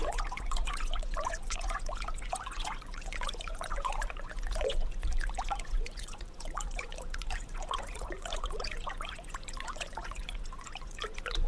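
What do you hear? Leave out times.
Running water pouring and gurgling, full of quick bubbling blips, over a low steady rumble.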